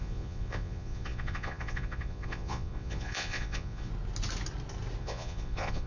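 Small plastic and metal clicks and taps as a CPU is set into the LGA 1155 socket of a Gigabyte H61 motherboard and the socket's load plate and retention lever are pressed shut. The loudest click comes about three seconds in.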